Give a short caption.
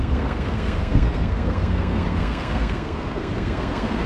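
Steady wash of small waves on shoreline rocks, mixed with wind rumbling on the microphone.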